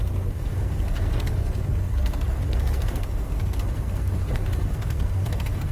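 Tata truck's diesel engine and drivetrain running steadily at highway speed, heard from inside the cab as a loud, even low rumble.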